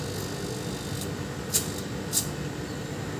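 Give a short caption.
Hermetic refrigerator compressor running with a steady low hum while its discharge tube is tested for pressure with a finger over the open end, a test for weak compression. A few short scraping clicks of the finger against the copper tube.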